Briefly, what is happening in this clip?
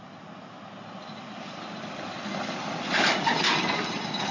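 A GMC pickup towing a flatbed car trailer with a Mustang on it approaches and drives past, its engine and tyre noise growing louder.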